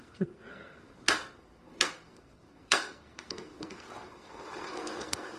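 Switched-off Bissell upright vacuum being handled and pushed on a rug, with no motor running. There is a low thud, then three sharp plastic clacks about a second apart, then a soft rustle near the end.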